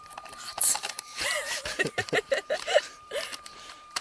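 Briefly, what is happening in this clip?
A spoon stirring inside an AlpineAire foil freeze-dried meal pouch, the bag crinkling with scattered small clicks and rustles.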